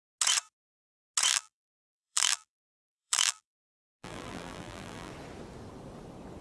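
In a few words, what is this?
camera shutter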